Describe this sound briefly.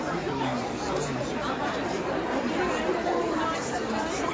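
Background chatter of many people talking at once in a large indoor hall, with no single voice close by.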